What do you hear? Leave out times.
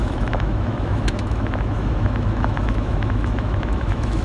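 Steady road and engine rumble inside a moving car's cabin.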